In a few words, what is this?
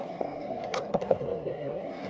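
skateboard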